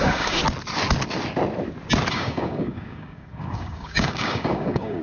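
Duck hunters' shotguns firing: four shots over about three and a half seconds, the second fainter than the rest, the third and fourth the loudest.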